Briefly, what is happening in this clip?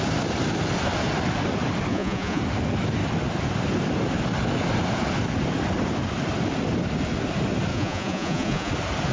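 Sea surf breaking and washing up the sand.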